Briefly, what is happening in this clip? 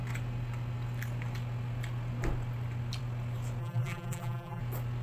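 Close-up eating sounds of spicy baby octopus chewed with the mouth and picked up by hand: scattered wet mouth clicks and squishes over a steady low hum, with a few louder knocks.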